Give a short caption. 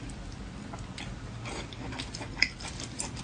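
Close-miked eating of braised shrimp and abalone.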